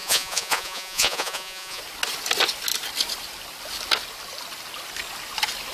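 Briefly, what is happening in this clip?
Knife cutting and splitting a green bamboo stick against a rock: irregular sharp clicks and cracks, over the steady trickle of a shallow stream.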